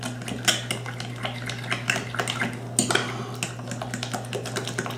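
A metal utensil stirring a wet batter in a glass bowl. It clinks and scrapes against the glass in a steady run of short, irregular clicks.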